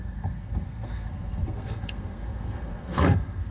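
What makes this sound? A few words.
window regulator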